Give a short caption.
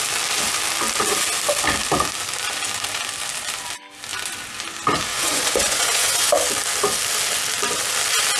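Mint, coriander and curry leaves sizzling in hot oil in a nonstick saucepan as a wooden spatula stirs them, with occasional knocks and scrapes of the spatula against the pan.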